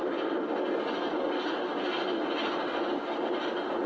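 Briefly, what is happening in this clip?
Steam trains running at speed on parallel tracks, heard from a carriage window: a steady rumble with wheel clatter. It plays back thin, without deep bass, through a television speaker.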